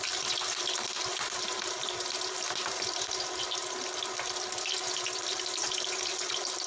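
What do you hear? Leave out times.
Hot cooking oil sizzling and crackling in a pan as breaded cabbage rolls are laid in to fry.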